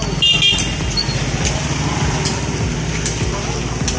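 Busy street traffic with engines running and people talking; a vehicle horn toots twice in quick succession about half a second in.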